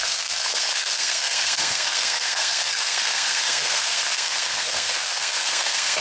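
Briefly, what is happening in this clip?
Flour-dusted mussels deep-frying in an electric deep fryer.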